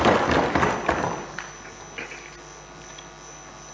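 Applause in the hall fading out about one and a half seconds in, leaving a quiet room hum with a few faint clicks.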